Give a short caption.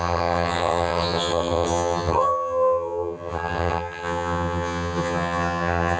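Basketball game sounds on a hardwood gym floor: the ball bouncing, sneakers squeaking and indistinct player voices throughout.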